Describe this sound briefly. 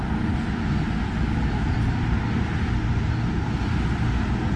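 Steady traffic noise on a busy city avenue: a continuous wash of passing cars and buses, heaviest in the low rumble.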